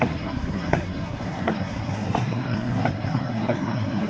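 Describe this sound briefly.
Carriage wheels of a moving passenger train on jointed track.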